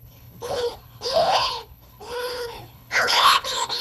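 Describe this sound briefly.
A baby laughing hard in repeated bursts of high giggles that rise and fall in pitch, set off by a dog licking its face.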